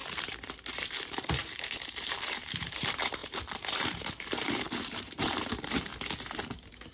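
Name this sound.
plastic wrap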